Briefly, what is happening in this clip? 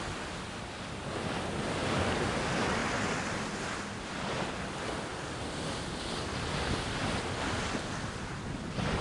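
Wind and sea rushing past a sailing yacht under way, with wind buffeting the microphone.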